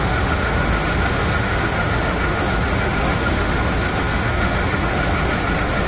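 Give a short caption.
Low, steady engine rumble of an idling diesel engine, with a faint steady high-pitched tone over it.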